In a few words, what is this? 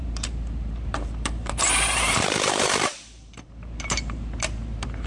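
impact tool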